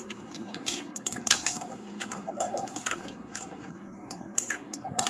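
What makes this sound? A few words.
computer keyboard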